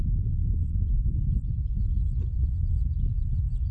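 Steady low rumble of wind buffeting the microphone in open marshland. From about one and a half seconds in, a small bird or insect chirps rapidly above it, about five high chirps a second.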